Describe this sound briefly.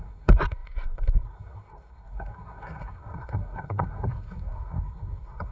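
Ocean water sloshing and slapping irregularly against a Hobie plastic fishing kayak's hull as it rocks on the swell.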